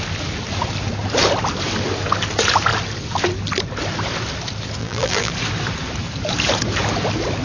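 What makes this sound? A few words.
water splashing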